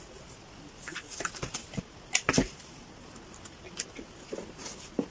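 Mostly near silence, with faint clicks and rustles of small foam flowers and cardboard being handled, the loudest cluster between one and a half and two and a half seconds in and a few lighter ticks after.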